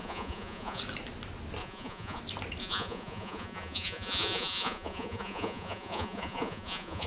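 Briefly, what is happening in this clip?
Close-miked wet eating sounds of a person eating fried gourami in chilli sambal by hand: steady chewing and lip smacks with many small clicks, and two louder, longer bursts.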